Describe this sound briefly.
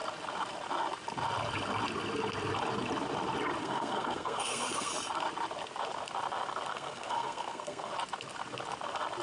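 Scuba diver breathing through a regulator underwater.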